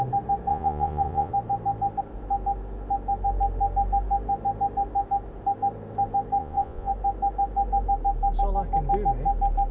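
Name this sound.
parking sensor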